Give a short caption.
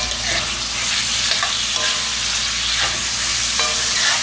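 Cubes of pork butt sizzling steadily as they brown in hog lard in a cast-iron pot on high heat. A metal spoon stirring the meat knocks and scrapes against the pot a couple of times.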